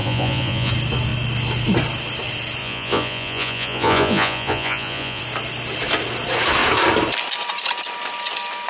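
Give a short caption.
Scattered small clicks, taps and scrapes of hand tools working on exhaust bolts and hardware under a car, irregular rather than rhythmic.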